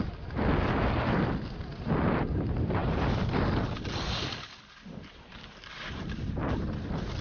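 Wind buffeting the microphone and skis hissing and scraping over packed snow during a fast downhill ski run, swelling and easing in surges, dropping off for a moment about four seconds in.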